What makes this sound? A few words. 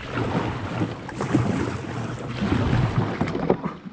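kayak paddling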